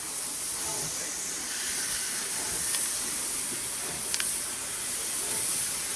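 Steam locomotives led by class 01 No. 01 066 hissing steam steadily, with one short click about four seconds in.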